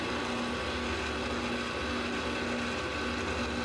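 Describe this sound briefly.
Milling machine spindle running steadily at speed, a constant hum and whine with several steady tones, turning a ball-bearing edge finder. It starts abruptly.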